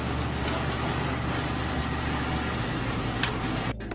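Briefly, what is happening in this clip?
Steady rushing noise of a commercial kitchen at a gas range and griddle.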